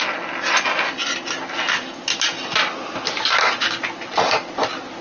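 Hands handling the wires, connector plugs and plastic case of a home-made battery pack: irregular light clicks and knocks, with a cluster of sharper taps in the middle.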